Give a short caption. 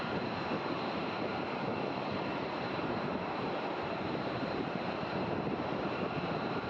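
Military jet engines running on a flightline.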